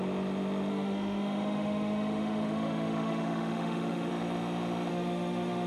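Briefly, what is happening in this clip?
Suzuki GSX-S150's single-cylinder four-stroke engine running through its stock exhaust.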